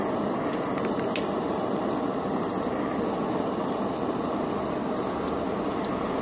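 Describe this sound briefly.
Gas blowtorch flame hissing steadily as it heats oil-contaminated bicycle disc brake pads to burn the oil off, with scattered faint crackles.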